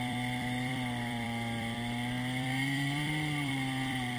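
Two-stroke chainsaw running steadily while cutting into lake ice, its engine note rising briefly and settling back about three seconds in.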